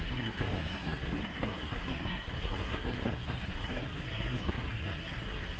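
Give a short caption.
Heavy wind buffeting on the microphone of a moving Triumph 900cc motorcycle, with the engine running steadily underneath at cruising speed. A faint, steady high whine sits above the rumble.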